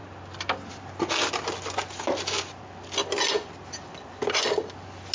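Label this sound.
ratchet wrench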